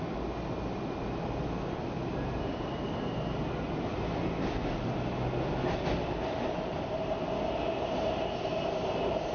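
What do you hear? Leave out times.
Interior of a Washington Metro 3000-series railcar pulling out of a station and running into the tunnel.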